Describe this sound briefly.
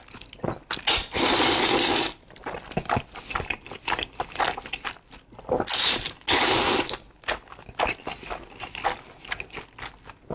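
A man slurping thick jajangmyeon noodles in black bean sauce.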